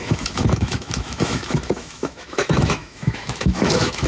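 Small, heavy cardboard boxes of parts being shifted and lifted out of a larger carton, giving a series of irregular knocks and thumps with cardboard scraping.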